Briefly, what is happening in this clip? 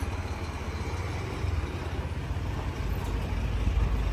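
Scania truck with a tipper semi-trailer driving slowly up and turning past close by, its diesel engine rumbling and growing louder as it nears.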